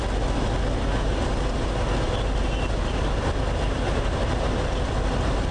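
Steady engine and road noise inside a truck's cab, driving along the highway.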